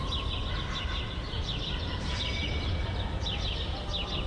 Bruno-Apitz-Straße, Berlin, Deutschland - within residential block
within a residental building block, sounds echoing between the walls, early evening ambience
(Sony PCM D50, DPA4060)